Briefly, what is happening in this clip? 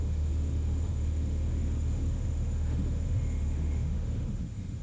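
Small boat's outboard motor running steadily under load while towing.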